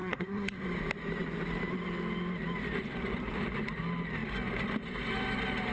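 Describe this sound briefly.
Class 1 off-road race buggy engines running hard, heard onboard, the revs rising and falling through the corners.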